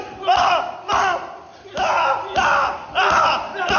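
A rapid series of gloved punches slapping into a padded body protector, about every half second, each met by loud shouting and yelling.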